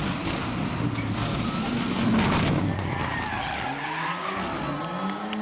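A Mitsubishi Lancer Evolution rally car's turbocharged four-cylinder engine running hard as the car slides through a turn, tyres skidding loudest about halfway. Near the end the engine pitch climbs as it accelerates away, with a few sharp clicks.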